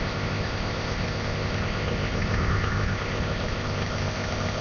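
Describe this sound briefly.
A John Deere 3039R compact tractor's three-cylinder diesel engine running at a steady, unchanging speed.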